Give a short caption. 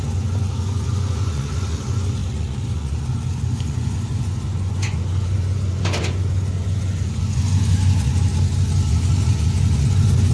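V8 engine with long-tube headers and a stainless exhaust idling steadily.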